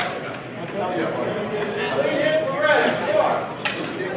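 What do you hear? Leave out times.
Several people talking indistinctly in a large, echoing hall.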